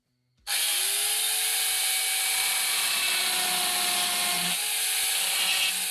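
High-speed electric power tool running flat out, with a steady motor whine over a dense cutting noise. It starts suddenly about half a second in, the whine rising quickly to speed, and the pitch starts to sag right at the end.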